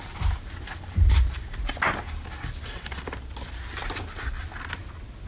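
Paper pages of a hardcover diary being turned by hand, with faint rustling, a low bump a little over a second in, and one sharp click about two seconds in.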